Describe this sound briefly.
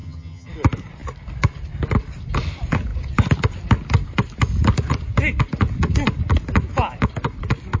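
Two basketballs dribbled low and fast at the same time on brick pavers.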